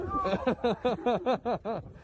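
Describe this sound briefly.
A person's voice.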